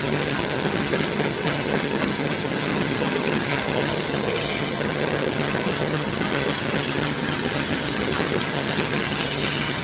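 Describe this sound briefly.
Long freight train of open gondola wagons rolling past close by, its wheels clattering steadily over the rail joints.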